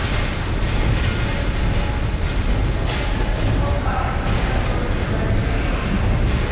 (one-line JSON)
{"title": "vancouver, west hastings, simon fraser university, moving stair", "description": "in the simon fraser university, first floor, the steady sound of the moving stairs, some people coming upwards\nsoundmap international\nsocial ambiences/ listen to the people - in & outdoor nearfield recordings", "latitude": "49.28", "longitude": "-123.11", "altitude": "34", "timezone": "GMT+1"}